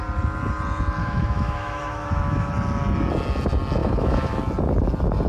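Engine of a radio-controlled model biplane droning in flight overhead, its pitch shifting slightly as it passes. Wind buffets the microphone, more strongly in the second half.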